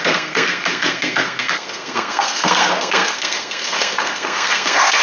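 Packaging being handled and opened by hand: a quick run of small clicks and clatters, then longer rustling about two and a half seconds in and again near the end.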